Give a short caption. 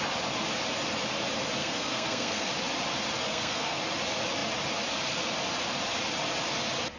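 Steady machine noise and hiss from a bulk unloader's rotating paddle intake head working through loose grain.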